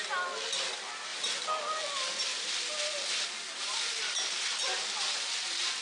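Food frying on a hot griddle: a steady sizzle with frequent sharp clicks and scrapes, as of metal spatulas working against the hot plate.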